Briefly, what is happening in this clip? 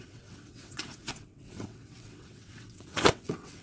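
Clothes being washed by hand: scattered knocks and handling sounds of wet laundry.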